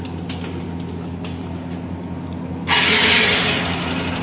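Motorcycle engine running steadily at idle; about three seconds in a louder hiss joins it as the bike moves off.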